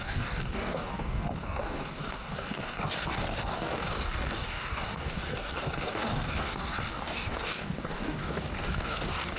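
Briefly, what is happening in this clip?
Mountain bike descending a dirt singletrack at speed: tyres running over dirt, roots and rocks, with the bike rattling and knocking over the bumps and wind on the microphone.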